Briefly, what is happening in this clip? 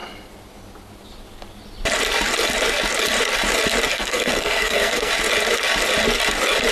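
Hand brace and auger bit boring into a timber beam.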